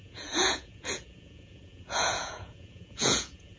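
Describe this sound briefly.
A woman's allergy sneezing fit.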